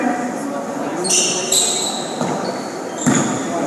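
Basketball gym sound during play: sneakers squeak on the hardwood floor about a second in, then a single thud a little before the end, over a murmur of spectators' voices in the hall.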